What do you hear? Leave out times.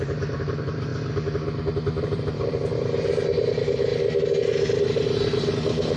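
Snowmobile engine running steadily.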